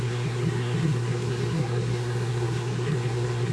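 Duo-Therm Cool Cat rooftop RV air conditioner just starting up: a loud, steady machine hum with an even rush of air.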